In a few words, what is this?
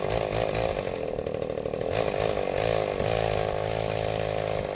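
chainsaw engine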